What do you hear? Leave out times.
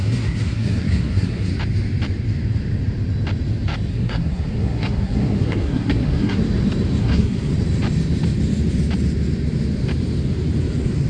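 Freight cars rolling past close by: a steady low rumble of steel wheels on rail.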